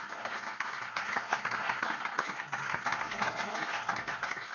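A roomful of people applauding steadily, with voices mixed in.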